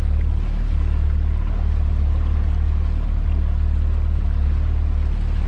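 A bass boat's outboard motor running steadily under way, with water and wind rushing past the hull.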